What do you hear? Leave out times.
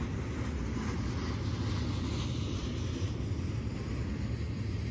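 A train rolling past.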